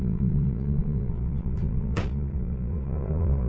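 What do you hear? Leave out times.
Stadler RABe 515 electric multiple unit running at speed.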